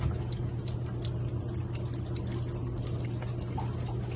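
Orange tabby cat licking paste treat from a squeezed CIAO tube: quick, irregular wet lapping clicks, over a steady low hum.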